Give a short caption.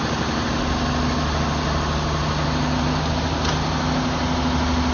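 Mack MR garbage truck's diesel engine idling.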